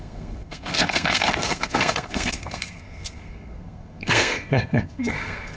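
Paper takeaway bag rustling and crinkling as it is opened and the food containers inside are handled, in two spells: one starting about a second in, and a louder one a little past four seconds.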